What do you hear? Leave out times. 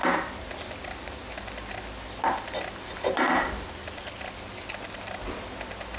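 Lop-eared rabbit eating kale from a ceramic bowl: quick, crisp crunching and nibbling.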